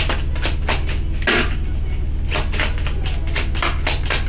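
Tarot deck being shuffled hand over hand: quick, irregular clicks of cards slapping together as packets drop, several a second, with one sharper slap about one and a half seconds in. A steady low hum runs underneath.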